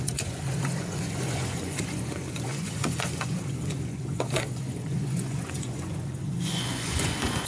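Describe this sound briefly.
Jet ski engine idling as a faint, steady low hum, with a few sharp clicks and knocks scattered through it.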